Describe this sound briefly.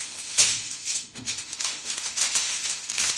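Small plastic bags of diamond-painting drills crinkling and rustling as they are handled, with irregular crackles.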